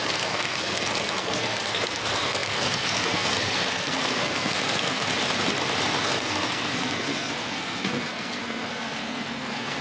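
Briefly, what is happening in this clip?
HO-scale model freight train rolling past on the track: a steady rushing hiss of the wagons' metal wheels on the rails.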